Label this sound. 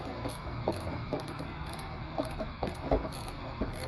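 wire handling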